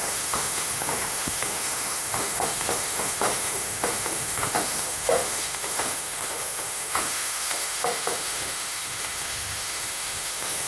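Cut veldt grape (pirandai) stems frying in sesame oil in a non-stick kadai with a steady sizzle, stirred by a spatula that scrapes and taps against the pan at irregular moments, one knock louder a little before the middle.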